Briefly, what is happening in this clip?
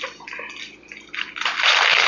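Rice Krispie treat mixture being squeezed and packed by hand. A few scattered soft clicks.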